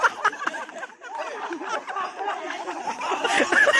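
A group of young men shouting and laughing, with a few sharp knocks in the first half second. The voices drop back in the middle and rise again near the end.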